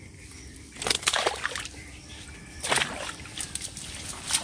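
Pond water splashing and sloshing as a net full of fish is handled in shallow water: a longer burst about a second in, another in the middle, and a short one near the end.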